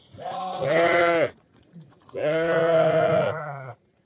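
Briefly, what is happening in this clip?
A flock of sheep and goats bleating, many quavering calls overlapping one after another with hardly a pause.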